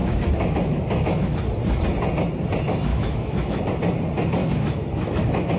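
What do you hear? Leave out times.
A freight train of container wagons hauled by an electric locomotive rolls past close by, its wheels clicking steadily over the rail joints.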